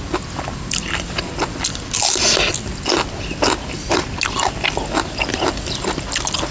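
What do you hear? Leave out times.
Close-miked chewing of a mouthful of raw beef and fresh herbs.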